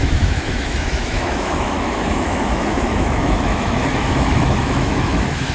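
Wind buffeting the phone's microphone with a low rumble over the steady wash of ocean surf breaking on the shore, a wave washing in more strongly from about a second in.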